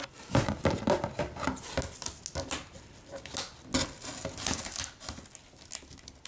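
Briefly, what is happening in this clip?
Packing tape being pulled and torn off a cardboard shipping box.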